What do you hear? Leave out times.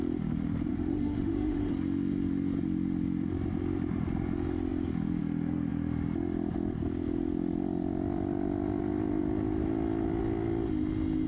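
Motorcycle engine running under way, its pitch stepping up and down with throttle and gear changes.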